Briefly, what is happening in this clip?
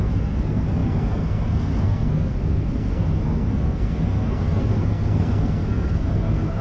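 Nissan X-Trail's engine running steadily as the car wades through a shallow river, with water splashing around the wheels and wind buffeting the outside-mounted microphone.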